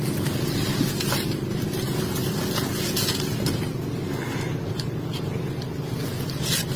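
A motor running steadily with a low, even hum, with a few faint clicks and scrapes scattered through it.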